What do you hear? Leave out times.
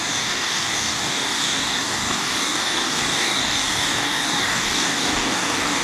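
ADAC rescue helicopter's turbine engines running with a steady high whine while it stands on the ground, the rotor noise building and growing slowly louder as it readies for lift-off.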